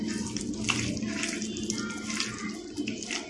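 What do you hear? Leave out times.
A hand mixing steamed button mushrooms in a wet spice-and-flour coating, working them against a mesh strainer: faint wet squishing and rustling, with many small irregular ticks.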